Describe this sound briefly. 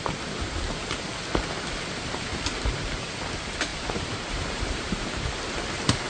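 Steady rain falling on the forest foliage, an even hiss with a few single sharp drop taps scattered through it.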